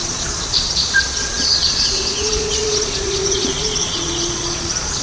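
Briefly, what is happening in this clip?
Outdoor bird chorus: many birds chirping and whistling over a steady, high, buzzing insect-like hum.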